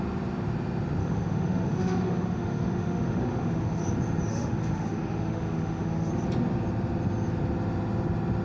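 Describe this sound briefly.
A boat's engine running steadily under way: a loud, even drone with a low hum that does not change in speed or level.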